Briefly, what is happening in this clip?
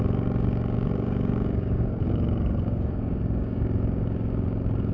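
Yamaha V-Star 650 (XVS650) air-cooled V-twin motorcycle engine running steadily.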